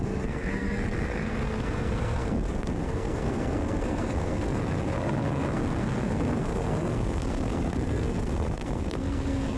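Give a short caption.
Kawasaki ZZR 1400's inline-four engine under way, its pitch climbing and falling again and again as the rider accelerates, shifts and eases off, over a steady rush of wind noise.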